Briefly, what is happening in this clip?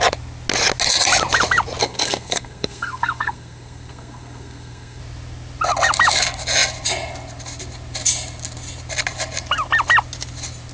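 Domestic turkeys calling close by in repeated bursts of quick, rising-and-falling calls.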